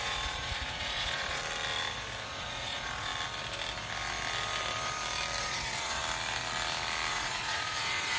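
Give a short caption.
Premier One electric sheep-shearing clippers running steadily as they cut through a ram's fleece.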